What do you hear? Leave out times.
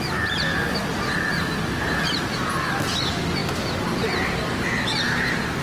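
Birds calling repeatedly from the surrounding trees.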